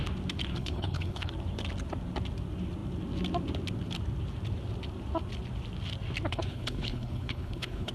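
Backyard hens pecking at the dirt close by, their beaks making quick, irregular ticks, with a few short, soft clucks about three and a half, five and six and a half seconds in.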